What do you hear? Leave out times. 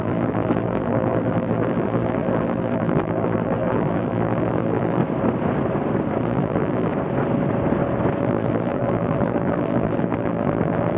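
Motorcycle riding at speed: wind rushing over the microphone, with the engine's steady note climbing slowly.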